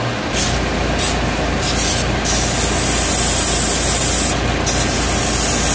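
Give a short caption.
Airbrush spraying red oxide primer.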